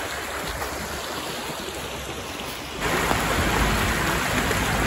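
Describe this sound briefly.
A shallow river flowing.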